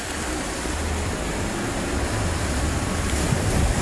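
Muddy floodwater rushing past in a fast torrent carrying logs and debris: a loud, steady rushing noise with a deep rumble underneath.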